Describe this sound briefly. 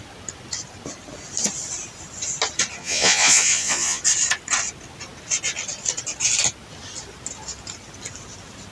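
Magazine paper rustling softly as it is handled and its pages are turned by hand, in short spells with quiet gaps between.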